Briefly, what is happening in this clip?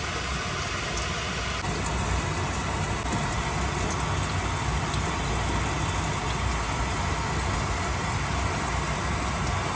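Water from a garden hose running onto the roof overhead, heard from inside the attic as a steady hiss, with faint ticks of water dripping through a roof leak.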